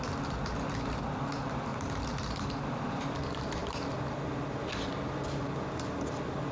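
Typing on a Dell laptop keyboard: a run of quick, irregular key clicks.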